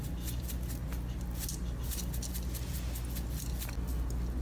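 Tajín seasoning being shaken from its plastic shaker bottle into a plastic cup: faint, irregular dry ticks and taps, over a low steady hum.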